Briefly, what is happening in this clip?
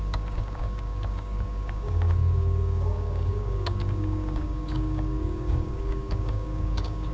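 Computer keyboard typing: irregular keystrokes while code is entered.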